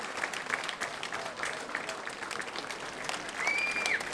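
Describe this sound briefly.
Audience applauding: a dense, steady patter of many hands clapping.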